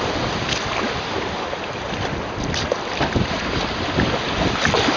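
Wind buffeting the microphone over water splashing against a sea kayak's hull, with several short splashes.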